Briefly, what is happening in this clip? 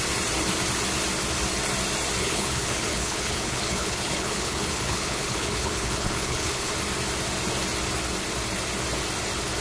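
Rolled thin-sliced beef sizzling in a stainless steel frying pan: a steady hiss of frying fat and moisture.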